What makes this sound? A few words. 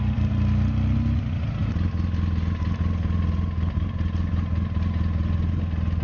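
vehicle engine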